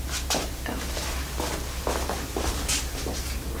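A handful of short, soft knocks and bumps, spread unevenly over a few seconds, over a steady low hum.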